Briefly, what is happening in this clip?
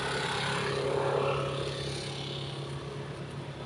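A motor vehicle engine running with a steady low hum.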